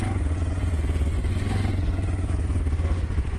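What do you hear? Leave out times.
Small motorcycle-type engine with a semi-automatic gearbox on a quad, bump-started by rolling it in gear with a flat battery and no kick or electric starter. It has caught and runs with a steady, even firing beat.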